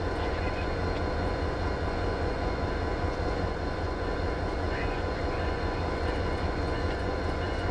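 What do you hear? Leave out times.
GE Genesis P42DC diesel locomotive running as it brings an Amtrak passenger train slowly past, with a steady low engine rumble.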